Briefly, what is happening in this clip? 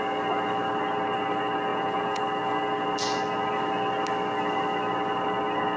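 Steady electrical hum made of several held tones.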